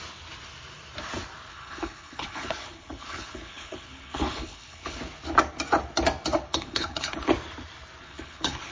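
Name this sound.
stirring pot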